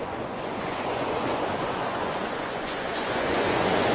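Sea surf washing onto the shore as a steady rush of noise, swelling slightly towards the end, with a few brief crisp clicks in the last second.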